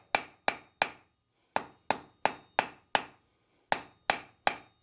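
Hand hammer striking a bundle of quarter-inch round iron bars at welding heat on the anvil, light quick blows gently setting a forge weld. The blows come about three half a second in three runs with two short pauses, each with a thin, high ring.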